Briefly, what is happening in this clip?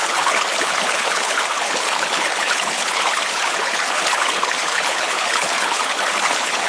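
Creek water flowing steadily over stones: an even, unbroken rush and splash of running water, light and without a deep rumble.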